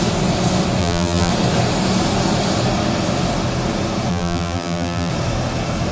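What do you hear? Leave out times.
Big diesel engines of a Volvo EC950E mining excavator and an XCMG XDE150 dump truck run steadily as the excavator swings and loads.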